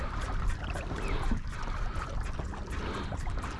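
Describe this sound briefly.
Water splashing and trickling against the hull of a moving kayak, a steady wash scattered with small drip-like clicks, over a low rumble.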